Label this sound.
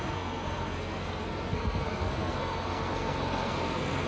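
tractor engine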